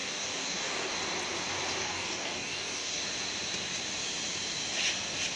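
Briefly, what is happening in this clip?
Steady rushing background noise of a switchgear room, with a low hum and a faint high whine.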